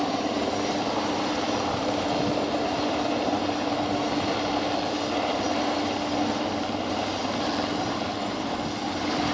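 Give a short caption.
Helicopter hovering low.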